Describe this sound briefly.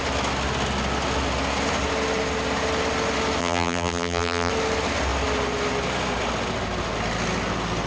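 Ursus tractor's diesel engine running steadily as the tractor drives along, heard from the driver's seat, with a whine that comes and goes over the engine noise.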